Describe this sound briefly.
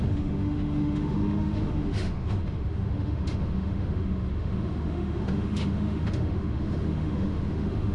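Tigercat 610E skidder's diesel engine running steadily under work, with a few sharp clicks now and then.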